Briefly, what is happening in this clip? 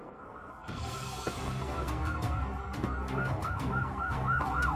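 A single sharp bang.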